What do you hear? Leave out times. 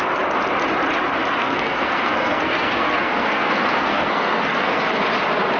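Jet noise from a close formation of Aermacchi MB-339 jet trainers flying past: a steady, loud rushing roar.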